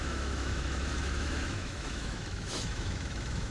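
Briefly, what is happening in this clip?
Motorcycle engine running at low speed as the bike rides over a rough, snowy dirt track, heard from the rider's camera as a steady low rumble.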